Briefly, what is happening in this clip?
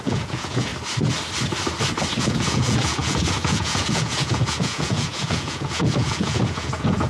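Irregular thuds and scuffs of dancers' feet running and landing on a floor.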